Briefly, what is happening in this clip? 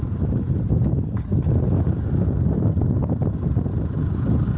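Wind buffeting the microphone of a moving motorcycle: a loud, steady, fluttering rumble from riding along a dirt track.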